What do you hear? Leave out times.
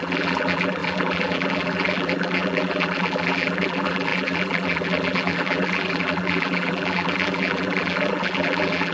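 Metal lathe taking a steady roughing cut along a bar with a carbide-insert turning tool under flood coolant: the lathe's drive running continuously with the noise of the cut.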